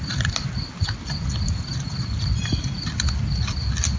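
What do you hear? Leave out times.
Groundhog gnawing a raw carrot.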